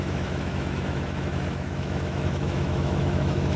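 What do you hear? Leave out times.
Tractor-powered paddy thresher running steadily at working speed, the tractor engine and threshing drum and fans giving a constant low hum with a rushing noise over it.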